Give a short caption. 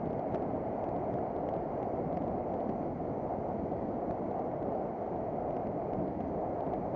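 Wind rushing over the microphone of a bicycle-mounted camera while riding, mixed with tyre and road noise, steady throughout.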